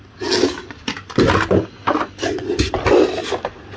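Blister-carded Hot Wheels cars and a cardboard shipping box being handled: irregular rustling of card and plastic with a few sharp knocks, the loudest about one and a half seconds in.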